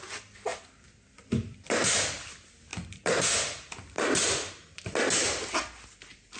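Pneumatic plastic nail gun firing into the wooden hull planking: a string of sharp shots about a second apart, starting about one and a half seconds in, each trailing off briefly.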